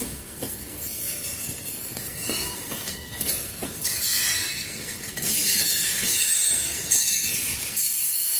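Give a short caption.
Freight train of CSX open-top phosphate hopper cars rolling past.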